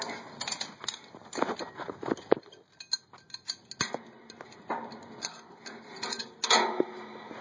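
Irregular metallic clinks, knocks and scuffs with rustling, from a person moving about among metal pipes and braided stainless hoses in a cramped space.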